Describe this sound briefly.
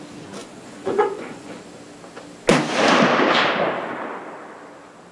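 A few light clicks and knocks.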